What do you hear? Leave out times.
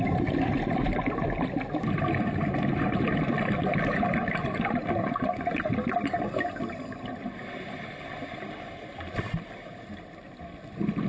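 Scuba diver's exhaled air bubbling out of the regulator, heard underwater.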